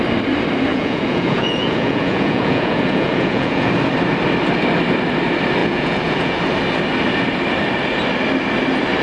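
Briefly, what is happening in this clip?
A freight train of bogie tank wagons rolling past at speed behind a Class 60 diesel locomotive. The wheels on the rails make a steady, continuous rumble.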